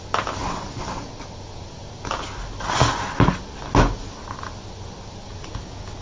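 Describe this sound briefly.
Handling noise from a smartphone being picked up, held over a hardware wallet and set back down on a desk: a few light taps and knocks.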